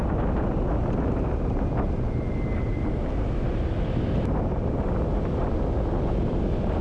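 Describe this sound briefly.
Wind buffeting the microphone of a moving Honda PCX scooter, with the scooter's engine humming steadily underneath.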